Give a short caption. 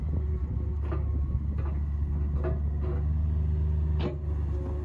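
2008 Takeuchi TB145 mini excavator's diesel engine running steadily while the arm and bucket are worked, the engine note shifting as the hydraulics take load.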